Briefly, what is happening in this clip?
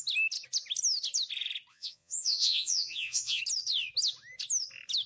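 Black-throated canary (blackthroat) singing a fast, dense, nonstop stream of high twittering, sweeping notes.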